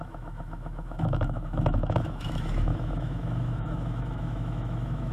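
Petrol engine of a vintage Dennis 4-ton lorry running as the lorry is driven along the road, with a rapid, even beat, getting louder about a second in.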